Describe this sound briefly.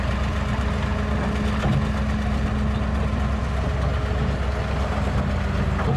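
Heavy diesel earthmoving machinery running steadily, with scattered clanks and knocks.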